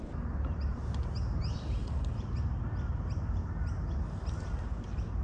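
Small birds chirping in a rapid scatter of short, high, rising notes, with a few softer arching calls in the middle, over a steady low rumble.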